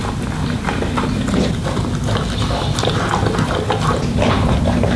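A goldendoodle eating dry kibble from a plastic slow-feeder bowl: irregular clicks and crunches as the kibble rattles in the bowl and is chewed.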